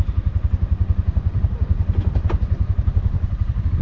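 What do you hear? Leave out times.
Can-Am Defender HD7's single-cylinder engine running in four-low as the front steel plow pushes snow, its pitch rising and falling a few times.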